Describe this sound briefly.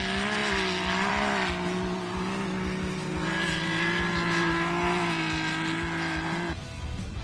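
Off-road race car engine running hard at high revs.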